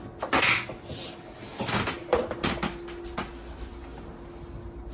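Kitchen handling noises while gram flour is being added to a bowl. There is one sharp clunk about half a second in, like a cupboard door or a container being set down, then a few lighter taps and knocks.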